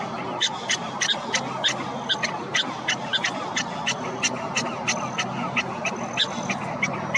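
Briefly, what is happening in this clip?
Prairie dog barking.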